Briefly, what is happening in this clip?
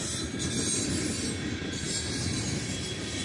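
Loaded covered hopper cars of a long freight train rolling past close by: a steady rumble of steel wheels on rail, with a thin squeal from the wheels at times.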